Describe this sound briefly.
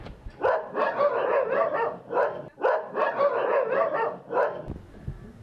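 A woman's loud, wordless vocal outbursts in repeated bursts.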